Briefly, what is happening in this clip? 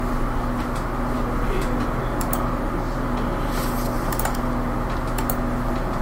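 Scattered light clicks and taps on a computer keyboard and mouse over a low steady electrical hum.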